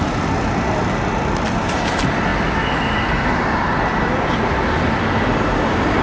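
Steady city road traffic noise, an even, unbroken hum of vehicles.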